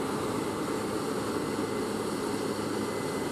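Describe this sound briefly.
Case IH Axial-Flow combine harvesters running at work cutting oilseed rape: a steady engine and threshing drone with a constant low hum.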